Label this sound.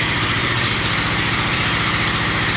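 diesel engine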